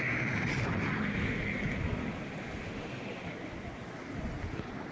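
Creek in flood after heavy rain: fast, muddy water rushing steadily, loudest in the first couple of seconds and then easing off.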